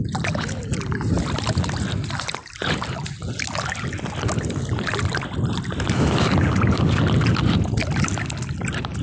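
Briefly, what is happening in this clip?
Water sloshing and splashing against a small fishing raft as a gill net is hauled in by hand and fish are picked out of the mesh.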